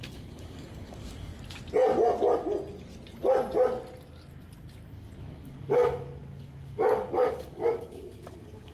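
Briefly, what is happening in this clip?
Caged dogs barking in short volleys.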